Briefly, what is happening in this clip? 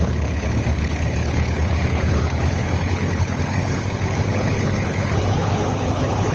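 Massey Ferguson 240 tractor's three-cylinder diesel engine running steadily under load, driving a wheat thresher through its PTO shaft. The thresher's drum and fan add a continuous rushing whir.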